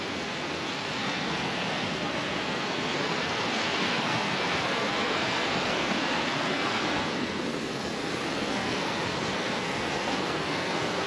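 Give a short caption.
Whitewater river rushing steadily over rapids and falls, a loud, even rush of water.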